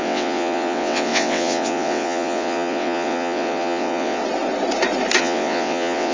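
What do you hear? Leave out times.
Steady road and engine noise heard inside a moving car.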